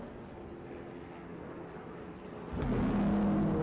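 Helicopter engines and rotors droning as a group of helicopters flies overhead. The sound jumps much louder near the end.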